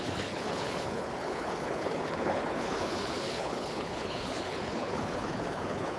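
Sea waves washing against a rocky shore: a steady, even rush of surf.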